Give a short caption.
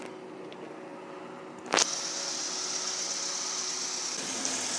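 A Honda Civic EK hatchback's engine running at low revs, heard through a phone camera's microphone.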